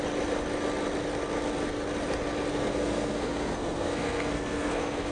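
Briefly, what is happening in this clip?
BMW G 650 GS Sertao's single-cylinder engine running at a steady cruise, its note holding one pitch, under a rush of wind and road noise.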